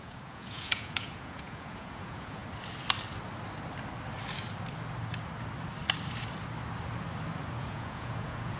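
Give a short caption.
Sharp snaps and clicks of a Daisy BB gun being fired and handled, about a dozen spread irregularly.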